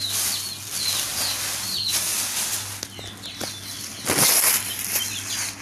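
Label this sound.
budgie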